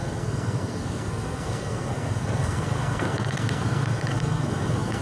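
Steady low rumble of a motor vehicle engine running nearby. A quick run of sharp clicks comes a little past halfway.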